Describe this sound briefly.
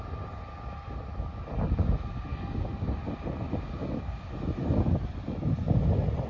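Combine harvester cutting wheat.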